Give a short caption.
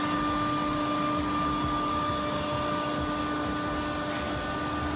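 Spindle of a SEMAC SM-1325R1B CNC router running as its bit routes grooves into a melamine-faced panel: a steady machine tone over a hiss of cutting.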